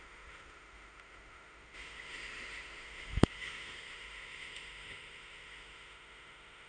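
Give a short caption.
Steady rushing of river rapids.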